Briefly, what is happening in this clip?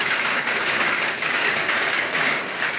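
Hail mixed with rain falling steadily, a dense pattering of many small impacts on roofs and wet concrete.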